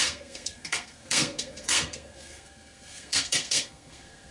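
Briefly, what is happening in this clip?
Irregular groups of sharp knocks and metal clinks from hand tools on a dirt bike's shock linkage: a rubber mallet tapping the linkage bolts to free them, and ratchet wrenches clicking against the bolts.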